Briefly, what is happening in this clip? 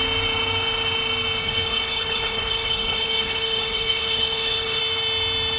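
CNC router spindle running steadily with a high whine, as the machine starts its programmed circle cut.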